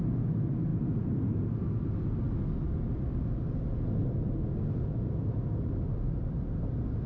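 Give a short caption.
Automatic conveyor tunnel car wash heard from inside the car: a loud, steady rushing rumble from its water jets and machinery.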